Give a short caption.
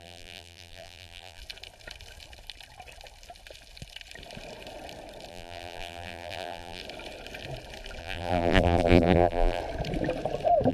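Sea water splashing and moving around a camera held at the surface.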